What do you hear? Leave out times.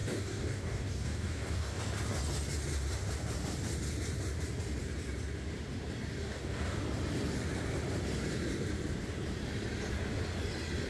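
Long freight train's cars rolling past close by: a loud, steady rumble of steel wheels on rail, with clickety-clack from the wheels over the track.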